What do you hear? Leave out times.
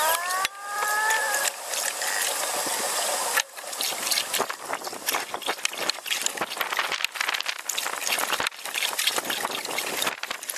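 Canoe paddle working the water, heard as dense, irregular crackling and clicking of splashes and drips over a hiss.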